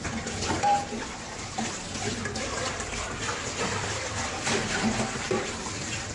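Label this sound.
sink tap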